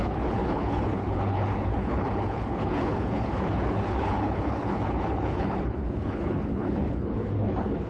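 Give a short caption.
London Underground Northern line 1995 Tube Stock train running at speed through a tunnel, heard from inside the carriage: a loud, steady rumble and roar of wheels on rail.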